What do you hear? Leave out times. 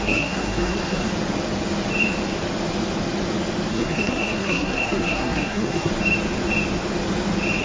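Steady mechanical drone of a vehicle's engine heard from inside.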